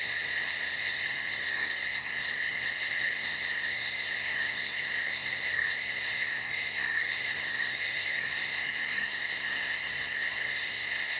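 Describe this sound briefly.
Night-time chorus of crickets and other insects, a steady high-pitched trilling with a fast even pulse.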